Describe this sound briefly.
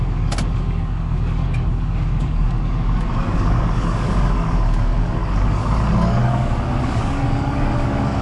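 John Deere 6930 tractor's six-cylinder diesel engine running steadily.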